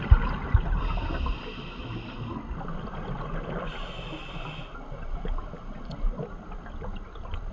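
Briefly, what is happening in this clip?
Scuba breathing heard underwater.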